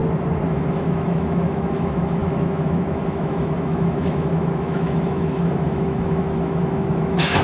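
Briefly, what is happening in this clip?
Shin-Keisei electric train heard from inside the cab: a steady hum with scattered clicks.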